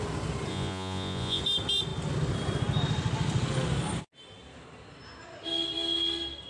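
Busy street traffic with three short vehicle-horn toots about one and a half seconds in. The sound cuts off suddenly about four seconds in, leaving quieter indoor room sound.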